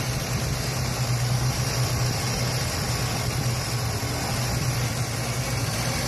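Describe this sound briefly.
1976 Datsun B210's 1.4-litre four-cylinder engine idling roughly, with a steady uneven running note.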